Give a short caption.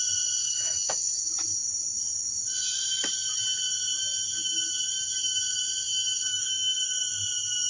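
Tropical rainforest insect chorus: a steady high-pitched buzz throughout.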